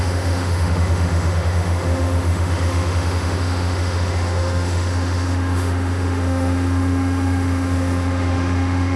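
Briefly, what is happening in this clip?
Huina 1580 RC excavator's electric gear motors whining as the boom, arm and bucket move. Several steady whines of different pitch start, stop and shift as the separate motors switch on and off.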